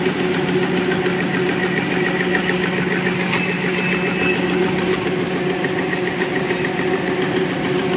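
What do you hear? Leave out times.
Model 031 single straw packing machine running at speed, wrapping drinking straws in paper: a steady mechanical hum.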